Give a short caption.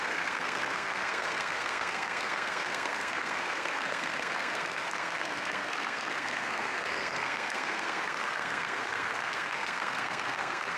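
A large audience clapping steadily.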